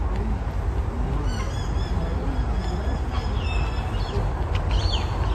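Birds calling, a string of short, repeated calls that starts about a second in and runs until near the end, over a steady low rumble.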